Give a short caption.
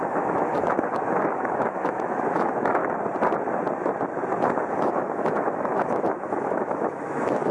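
Tram running along its track, heard from inside the car: a steady rumble of wheels and running gear on the rails, broken by many small sharp clicks and rattles.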